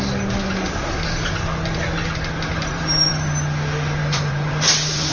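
City bus's diesel engine running as heard from inside the bus while it drives; the engine note drops about a second in, then holds steady. A brief sharp noise near the end.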